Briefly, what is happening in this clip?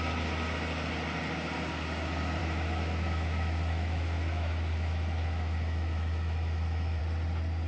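Heavy diesel trucks' engines running as they climb a steep grade, led by a Hino Ranger dump truck passing close by: a steady low engine drone.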